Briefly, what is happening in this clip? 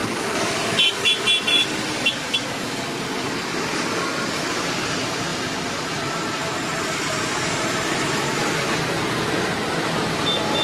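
A procession of large modern farm tractors driving past, their diesel engines running steadily.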